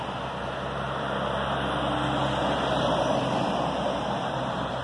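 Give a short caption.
Articulated lorries pulling away and driving past.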